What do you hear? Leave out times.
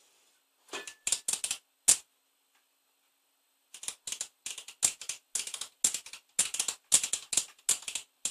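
Rotary switches and knobs on a Hameg HM303 oscilloscope's front panel being turned back and forth by hand, giving a quick irregular run of clicks, to work freshly sprayed contact cleaner into the switch and potentiometer contacts.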